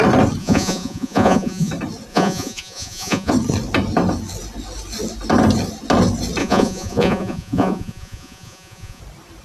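Wooden spatula stirring a thick milk-and-flour caramel mixture in a metal saucepan, scraping the pan in a run of repeated strokes that stop about seven and a half seconds in.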